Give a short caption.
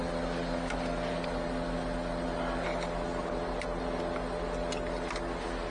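About half a dozen light, sharp plastic clicks and taps as a flat screwdriver pries at the car's dashboard trim clips, over a steady low mechanical hum.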